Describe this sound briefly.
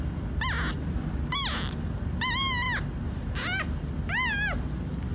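Newborn tabby kitten mewing over and over.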